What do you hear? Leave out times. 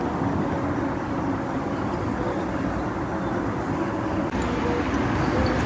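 Steady rumble of outdoor city road traffic with no distinct events.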